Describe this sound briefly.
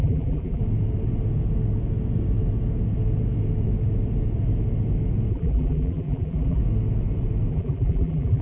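New Holland CX5090 combine harvester running, heard from inside the cab: a steady engine and threshing drone with a constant low hum, while wheat is unloaded through the unloading auger into a trailer alongside.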